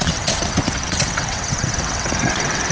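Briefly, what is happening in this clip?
Horse cantering on grass turf.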